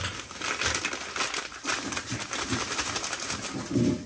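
Plastic spice packet crinkling and rustling in light, irregular bursts as a pinch of powder is taken out and sprinkled by hand. A short louder sound comes near the end.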